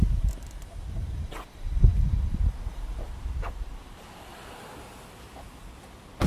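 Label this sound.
car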